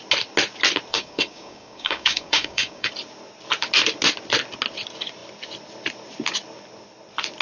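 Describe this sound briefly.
A deck of oracle cards shuffled by hand.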